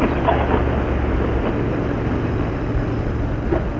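Royal Enfield Interceptor 650's parallel-twin engine running steadily at cruising speed, under a steady rush of wind and road noise.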